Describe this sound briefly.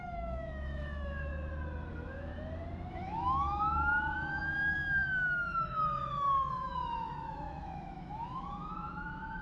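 Fire truck sirens.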